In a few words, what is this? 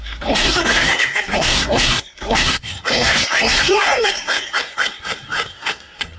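laughter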